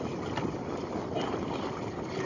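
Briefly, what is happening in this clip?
Harbour dockside ambience: a steady rumble of background noise.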